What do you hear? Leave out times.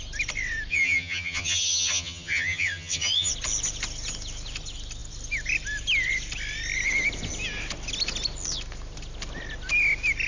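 Small birds chirping throughout, with scattered sharp clicks of hand shears clipping a boxwood topiary.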